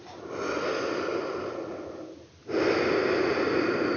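A woman breathing deeply and audibly while lying face down at rest after cobra pose: two long breaths, the second louder and starting abruptly a little under three seconds in.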